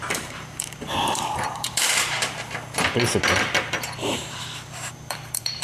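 Metal parts clinking and knocking together as an aluminium clutch master cylinder adapter plate and its assembly are picked up and handled, with a quick run of sharp clicks near the end.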